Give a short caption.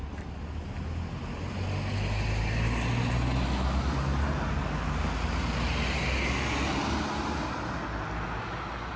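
A car passing on the street.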